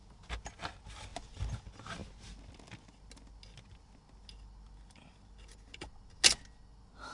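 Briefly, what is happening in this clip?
Handling noises of a thin reversing-camera cable being fed and pulled through plastic trim under a van seat bench: scattered clicks, rustles and light knocks.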